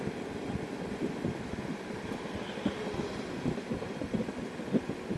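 Harley-Davidson Heritage Softail Classic's air-cooled V-twin engine running at road speed, a low uneven rumble mixed with wind, heard through a helmet-mounted camera microphone.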